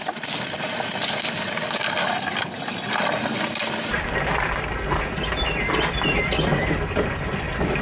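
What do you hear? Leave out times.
Water running from a garden hose into a tractor-mounted sprayer tank, with scattered clicks and knocks of handling the sprayer fittings.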